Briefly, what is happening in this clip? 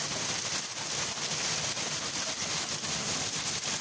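Rain falling steadily: an even hiss with many small drop hits throughout.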